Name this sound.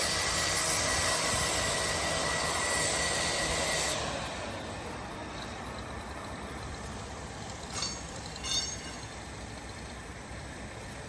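road traffic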